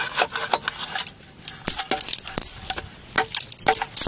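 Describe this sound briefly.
A knife chopping and tapping at a green bamboo tube, many sharp knocks in an irregular rhythm.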